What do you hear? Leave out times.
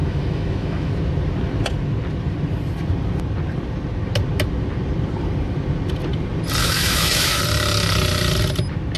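A few light clicks and knocks as a car battery and its terminal clamps are handled.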